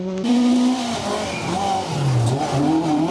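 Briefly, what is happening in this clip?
Rally cars driven flat out on a gravel stage. The engines rev up and drop back again and again through gear changes, with gravel noise underneath. The sound breaks off abruptly several times as it cuts from one car to the next.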